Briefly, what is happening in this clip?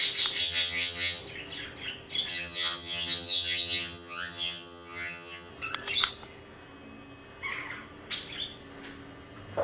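Pet budgerigar chirping in short, high calls.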